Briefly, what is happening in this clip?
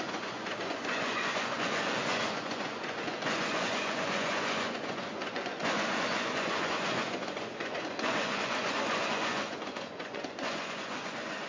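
Freight train of autorack cars rolling past, steel wheels clacking rhythmically over the rail joints with a steady rumble of the cars.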